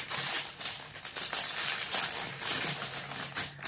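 Wrapping crinkling and rustling in the hands as a small gift package is handled and opened, in short irregular rustles.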